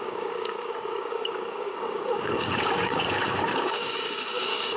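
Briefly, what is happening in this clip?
Scuba diver breathing underwater through a regulator: a soft hiss on each inhale.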